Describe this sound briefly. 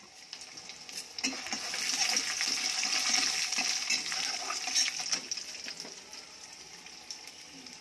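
Peanuts frying in hot oil in a kadai, with a metal spatula stirring and scraping against the pan.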